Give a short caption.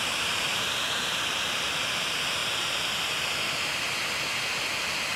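Vacuum cleaner running steadily: an even rush of air with a faint high motor whine.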